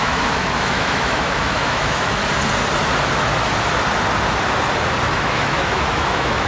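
Steady city traffic noise: the even rumble of road vehicles.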